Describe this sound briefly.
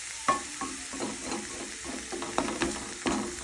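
Chicken pieces sizzling in olive oil in a non-stick frying pan as a spatula turns them. A steady sizzle runs throughout, broken by sharp taps and scrapes of the spatula on the pan.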